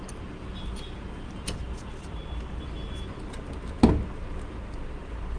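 A single sharp knock about four seconds in as a rubber hinge bush on a sewing machine head is pressed down into its slot in the wooden table, with a few light clicks of handling around it.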